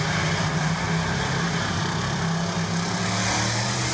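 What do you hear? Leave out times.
A field of figure-8 stock cars racing together, their engines running hard, the pitch rising and falling as the cars speed up and slow down.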